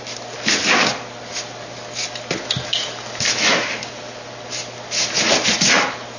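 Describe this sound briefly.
A Weimaraner sniffing and mouthing at a stink bug: irregular short scuffs, clicks and smacks, some in quick clusters.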